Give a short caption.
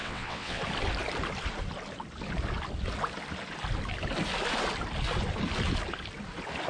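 Sea water splashing and rushing against the hull of a pedal-driven fishing kayak under way through choppy water, in repeated irregular splashes, with wind rumbling on the microphone.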